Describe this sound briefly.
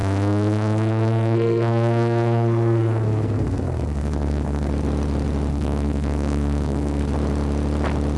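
Jaguar E-Type's exhaust at the tailpipes while driving. The engine note climbs under acceleration and drops sharply at several gear changes, with steady cruising stretches between, and wind rushes over the microphone. The owner says the carburettors still need tuning.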